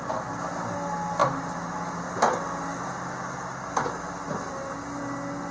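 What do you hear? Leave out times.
Log loader's diesel engine running steadily while its grapple handles pine logs, with a handful of hard wooden knocks as logs are set down and bump together.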